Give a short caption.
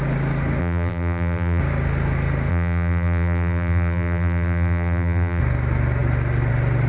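Triumph Bonneville T120's parallel-twin engine running steadily at a cruise, with wind and road rush from riding at speed.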